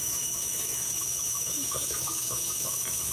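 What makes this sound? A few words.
sink tap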